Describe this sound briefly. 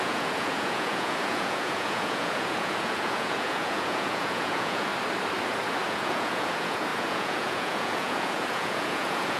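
Steady rush of water, an even hiss that does not change.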